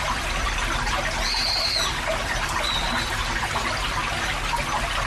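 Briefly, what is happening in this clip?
Shallow stream trickling steadily over a stony bed, with a low steady rumble of road traffic carried along the channel.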